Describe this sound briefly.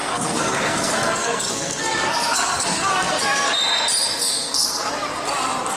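Basketball game in a gym hall: the ball bouncing on the court amid players' and spectators' shouting and chatter, echoing in the large room.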